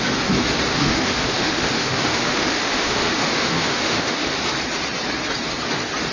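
Downpour of a hailstorm, heard as a steady, dense hiss of falling precipitation.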